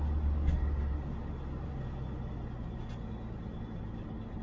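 1978 Chevy Nova driving, a low engine and road drone that eases off and quietens about a second in.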